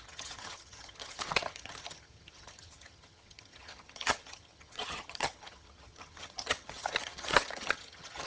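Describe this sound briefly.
A taped mailing envelope crinkling and rustling as it is handled and cut open with scissors, with irregular sharp snips and crackles.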